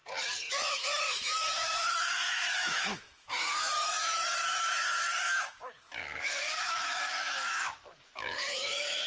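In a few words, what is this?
pig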